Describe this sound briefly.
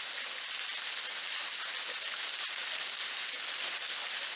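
A small waterfall trickling over a sandstone ledge and dripping into a shallow rock pool: a steady, rain-like hiss of splashing water with scattered small drips.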